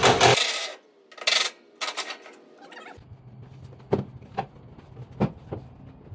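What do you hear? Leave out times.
Cordless drill-driver running in several short bursts, backing fasteners out of the truck's front sheet metal near the headlight.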